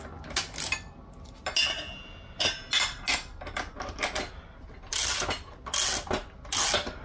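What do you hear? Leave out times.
Sharp metallic clicks and clinks as a hand ratchet turns a bushing press tool to press a polyurethane control arm bushing into its bore.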